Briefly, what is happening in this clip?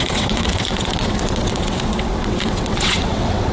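Mascarpone cream squeezed from a plastic piping bag into a crepe cup.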